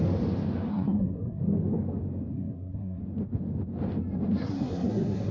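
Madrid Metro Line 5 train running through a tunnel, heard from inside the carriage: a loud, steady rumble with a low hum. A few sharp clicks come about three and a half seconds in.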